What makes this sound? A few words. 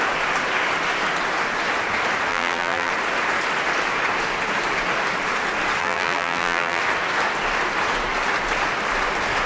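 applause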